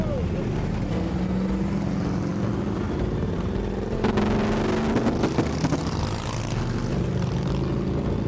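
Engines of a group of cruiser and touring motorcycles riding past one after another, the pitch sliding as each bike goes by. The sound is loudest about four and a half seconds in.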